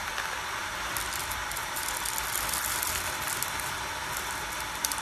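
Coffee beans poured in small amounts from a paper bag into a hand grinder's hopper to weigh out a dose, making light scattered rattles in short spells over a steady hiss.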